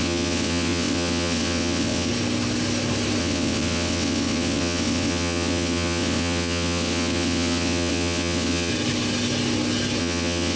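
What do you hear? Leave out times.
Steady machine drone: a constant hum under an even hiss, unchanged throughout.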